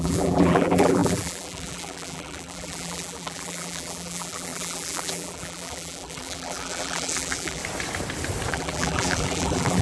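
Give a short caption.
Wind rushing over the microphone together with skis scraping and running over packed snow on a downhill run.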